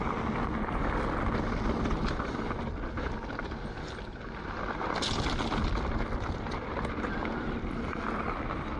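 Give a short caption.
Mountain bike riding down a gravel trail: tyres rolling over stones, wind buffeting the camera microphone, and frequent small knocks and rattles from the bike over bumps.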